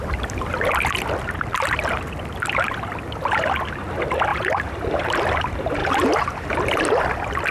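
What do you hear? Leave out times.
Small waves lapping against a rocky lake shore.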